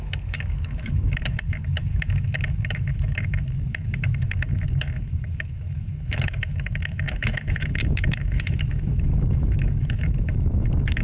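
Wheels rolling over a rough path surface: a steady low rumble with frequent sharp clicks and rattles, which thin out briefly about five and a half seconds in and then pick up again.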